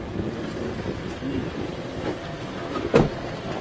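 Rustling and movement as a person climbs out of a car, with a single sharp knock about three seconds in.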